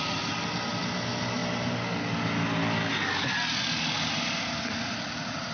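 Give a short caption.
Small moped scooter engine running as it rides around.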